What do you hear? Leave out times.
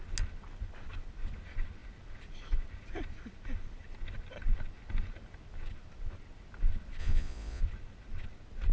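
Footsteps of someone walking on a rough trail, with the handheld camera being jostled.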